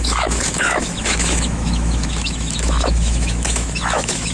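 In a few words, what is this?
chicken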